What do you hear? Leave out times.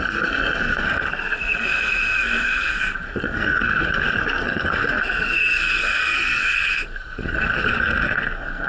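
Scuba diver's regulator breathing underwater.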